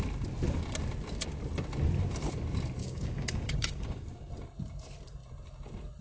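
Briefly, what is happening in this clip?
4x4 vehicle crawling over a rough, rocky trail: a low engine and drivetrain rumble with stones clicking and knocking under the tyres, and a couple of slow rises and falls in pitch.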